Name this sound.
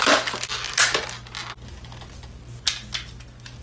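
plastic wrap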